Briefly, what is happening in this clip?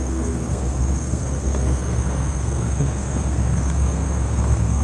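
Crickets chirping steadily in a constant high-pitched trill.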